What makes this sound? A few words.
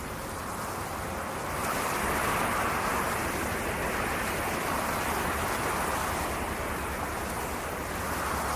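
noise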